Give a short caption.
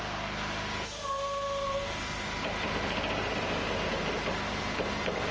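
Diesel engine of a heavy multi-axle hydraulic transporter running steadily, with a constant hiss, as the vehicle moves slowly.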